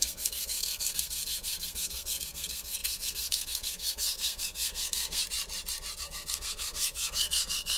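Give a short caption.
HAP40-steel chef knife scraping on a coarse 120-grit sharpening stone in rapid back-and-forth strokes, raising a burr on the edge.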